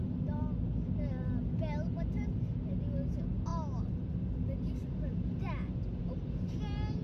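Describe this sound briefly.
Steady low rumble of a car on the move, heard from inside the cabin. Voices come and go over it.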